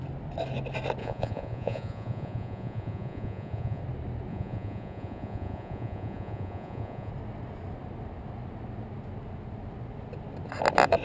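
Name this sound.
door latch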